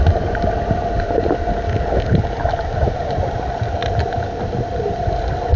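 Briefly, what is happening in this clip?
Muffled underwater sound from a submerged camera: a steady hum and a wash of water noise.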